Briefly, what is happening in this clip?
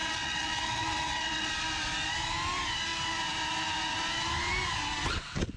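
Cinelog 35 FPV drone's brushless motors and ducted propellers on a 6S battery, a loud steady whine at held throttle.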